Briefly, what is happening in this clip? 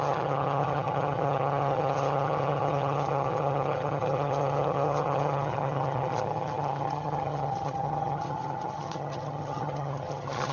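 Motorcycle engine running while riding.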